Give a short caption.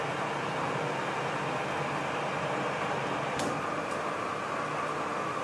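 Colchester lathe running steadily while an Alfred Herbert Coventry die head cuts a 1/2-inch BSW thread on a steel bolt blank.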